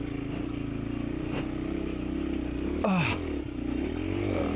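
Motorcycle engine running in low gear, climbing a rough, bumpy dirt road, with a brief loud sound falling in pitch about three seconds in.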